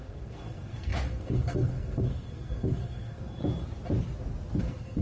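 Dry-erase marker writing on a whiteboard: a run of short, uneven strokes with light squeaks as a word is written out.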